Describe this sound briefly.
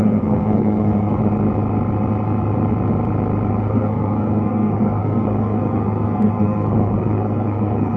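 Light piston helicopter running steadily close over the runway: engine and rotor drone with a strong low hum.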